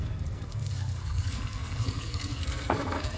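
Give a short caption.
Water rushing and splashing.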